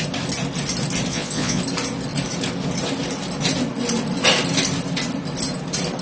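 Firm khoya (mawa) rubbed on a stainless-steel box grater over a glass bowl: quick, repeated scraping strokes, a couple a second.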